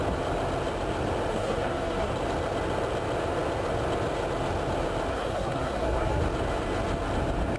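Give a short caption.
NS Wadloper diesel-hydraulic railcars idling steadily.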